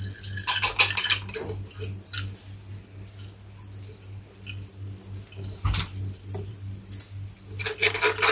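Metal spoon scraping and pressing ground mint paste through a wire-mesh strainer over a glass jug: bursts of scratchy clicks and scrapes, densest near the end, over a faint steady low hum.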